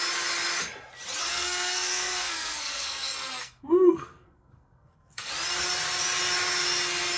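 Cordless drill running in three long bursts, drilling a pilot hole into concrete block for a Tapcon concrete screw; the motor's pitch sags near the end of the second burst. In the pause between the second and third bursts comes a short, loud vocal sound.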